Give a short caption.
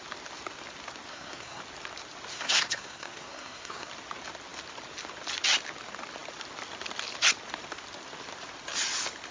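Abaca leaf sheaths being tuxied by hand.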